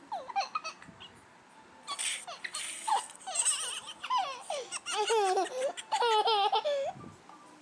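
Small child laughing in a run of giggles that builds from scattered bursts to loud, rapid peals of laughter in the second half.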